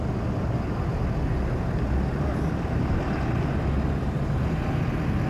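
A Ford F-350 dually pickup towing a heavy gooseneck trailer drives slowly past, its engine and tyres making a steady low rumble.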